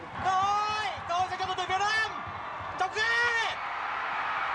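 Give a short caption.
A football commentator's excited, drawn-out shouts.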